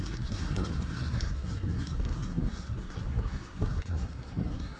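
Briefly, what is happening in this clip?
Wind buffeting the microphone.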